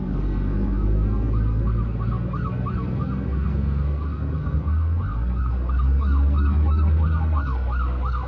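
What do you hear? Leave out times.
Heavy diesel tractor-trailer engines running loud and low as the trucks pull through.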